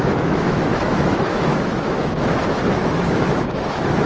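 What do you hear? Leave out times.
Strong wind buffeting the camera microphone: a loud, gusting rush of noise that swells and eases, over wind-driven chop on the water.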